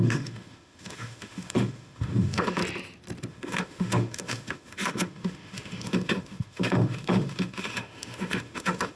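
Irregular metallic clicks and scrapes of a pliers tip prying at a U-joint clip ring in a steel PTO yoke's bearing-cap bore, where paint is holding the ring in.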